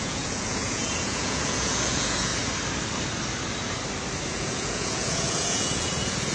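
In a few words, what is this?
traffic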